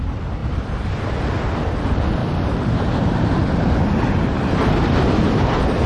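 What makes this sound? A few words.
waves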